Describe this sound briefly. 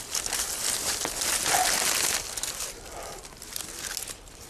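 Dry water reed rustling and crackling in irregular bursts as a bundle is worked by hand against a thatched roof.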